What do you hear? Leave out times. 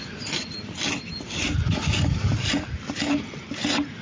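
Rubbing and scraping against a chestnut beam with scattered light knocks and clicks, as the wood is measured and handled by hand.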